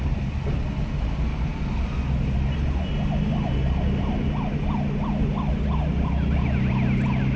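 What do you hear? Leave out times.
Car engine hum and road noise heard from inside a taxi's cabin, growing louder as the car picks up speed in traffic.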